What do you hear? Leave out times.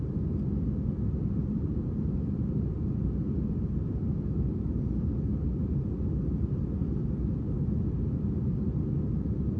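Steady low roar heard inside the passenger cabin of an Airbus A321-231, the airliner's IAE V2500 turbofans and rushing air blending into one unbroken rumble. It holds level with no rise or fall.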